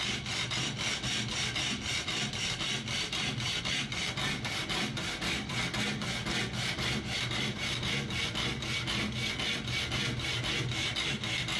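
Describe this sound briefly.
Homemade motor-driven power hacksaw cutting a steel square tube, the blade rasping back and forth in a steady, even rhythm of strokes.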